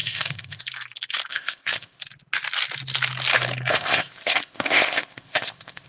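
Foil trading-card pack being torn open by hand, its wrapper crinkling in a run of irregular crackles that grows busier in the second half.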